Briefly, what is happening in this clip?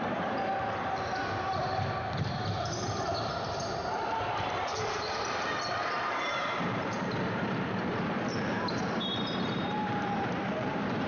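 Live sound of a basketball game in a large gym: the ball bouncing on the wooden court in scattered knocks over a continuous din of players' and spectators' voices, echoing in the hall.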